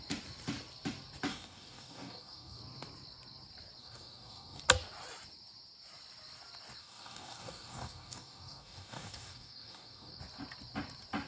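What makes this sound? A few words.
hoe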